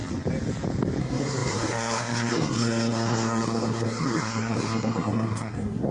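Yak 54 aerobatic plane flying overhead: its engine and propeller note rises in pitch about one and a half seconds in as the power comes up, holds steady, then drops away about five and a half seconds in.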